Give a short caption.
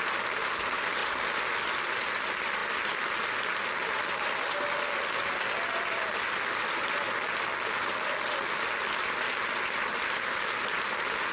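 A large audience applauding: dense, continuous clapping at a steady level.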